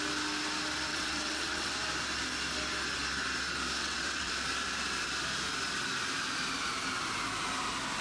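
2011 BMW 328xi's 3.0-litre straight-six running hard on a Dynojet chassis dynamometer, its tyres spinning the dyno roller, in a loud steady run. The low rumble drops away about two-thirds of the way through, and the higher whine sags a little in pitch near the end.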